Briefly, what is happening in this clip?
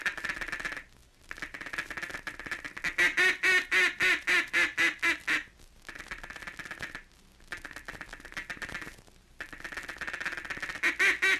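Mallard duck call blown in the feeding chuckle.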